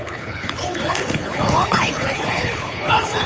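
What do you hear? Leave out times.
Echoing gym noise at a youth basketball game: many voices chattering, with a basketball bouncing on the hardwood floor at times and a few short high-pitched tones.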